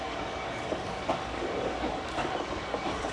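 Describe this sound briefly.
Train rolling past with a steady rumble, its wheels clicking sharply over rail joints several times.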